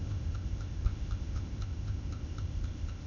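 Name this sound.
machinery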